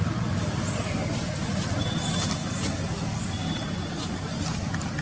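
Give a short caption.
A steady low rumble, with faint high chirps and ticks scattered over it.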